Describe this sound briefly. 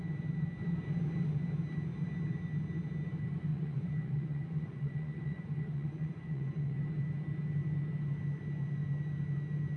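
Cabin noise of a turboprop airliner on descent for landing: a steady, loud, low propeller drone.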